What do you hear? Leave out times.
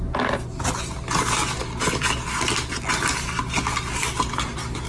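Small cheap nail file scraping across a fingernail in many short, quick strokes.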